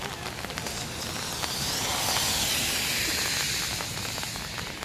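Steady rain falling, with scattered raindrop ticks. A car passes on the wet road: its tyre hiss swells about one and a half seconds in and fades away by about four seconds.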